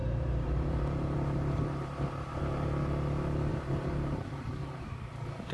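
A motor vehicle's engine running steadily with a low drone, a little quieter in the second half.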